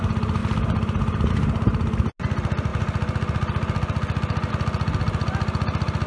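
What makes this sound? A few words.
engine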